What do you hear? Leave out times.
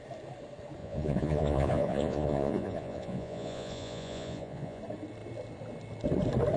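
Scuba diver breathing through a regulator underwater: a short hiss of each inhaled breath.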